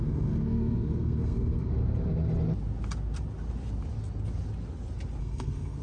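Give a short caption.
Car on the road.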